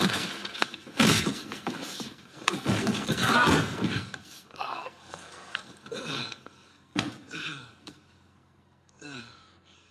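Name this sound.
impacts and voice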